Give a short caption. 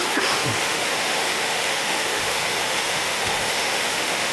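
Steady rain falling on a wet tiled courtyard and potted plants, an even, constant hiss.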